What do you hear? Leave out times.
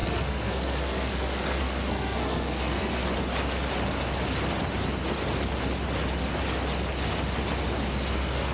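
Wind rushing steadily over the microphone of a camera carried aloft on a parasail, a constant rush with a deep rumble.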